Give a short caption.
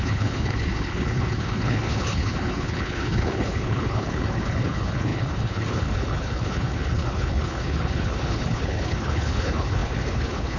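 Ford Transit AWD van's engine running steadily at idle.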